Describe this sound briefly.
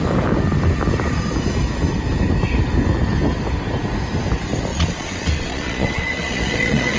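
Southern Class 377 Electrostar electric multiple unit moving along a platform.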